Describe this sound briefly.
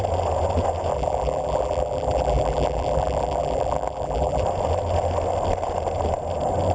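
Wind rushing over a handlebar-mounted camera's microphone as a bicycle coasts downhill, with the tyres rumbling on a dirt and gravel road.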